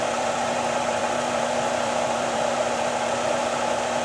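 Vibrating UHF gold concentrator table running steadily: a constant hum with a steady low tone, under an even hiss of water washing across its ribbed deck.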